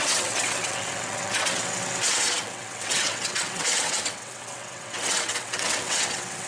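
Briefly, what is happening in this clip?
Rear-loading garbage truck running with a steady low hum from its engine and packer drive, while plastic wheeled bins are tipped into the hopper by the bin lifter. Rubbish crunches and clatters as it is dumped and compacted.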